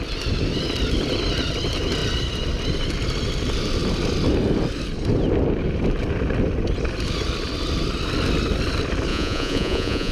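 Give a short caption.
Homemade electric bike's motor whining, the pitch rising and falling with speed and cutting out briefly several times. Under it, a heavy rush of wind on the microphone and the tyres rolling over a dirt track.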